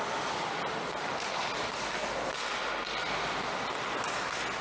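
Steady noise of an ice hockey game in a rink, with a few faint sharp clicks about one and a half, two and a half and four seconds in.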